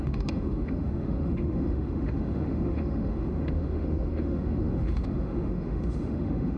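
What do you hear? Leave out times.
Steady low rumble of a car driving at speed, with tyre, road and engine noise heard from inside the cabin.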